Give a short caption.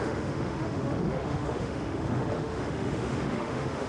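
Surf washing against the rock jetty and wind on the microphone, under the running of outboard motors on boats in the inlet.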